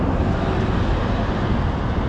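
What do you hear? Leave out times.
Continuous road traffic on a busy multi-lane city road: engines and tyres running together.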